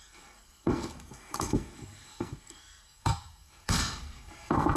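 A claw hammer strikes a bent steel Simpson oven door hinge lying on a wooden floor, about half a dozen sharp blows with a quick flurry near the end, to knock the hinge straight.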